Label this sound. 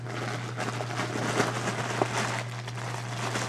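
plastic packaging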